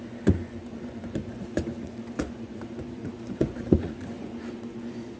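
Scattered sharp clicks and knocks of a multi-function wire crimping tool being handled and closed on an insulated butt connector, about six distinct ones, over a faint steady hum.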